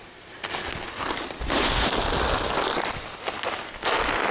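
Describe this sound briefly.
A steel shovel scooping horse manure from a tractor's front-loader bucket.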